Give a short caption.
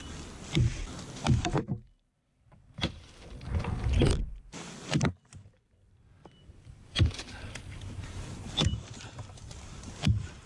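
Steel axe chopping into a fallen log, with repeated sharp blows as the bit bites into the wood and knocks out chips.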